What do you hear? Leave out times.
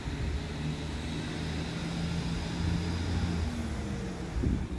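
An engine drones steadily.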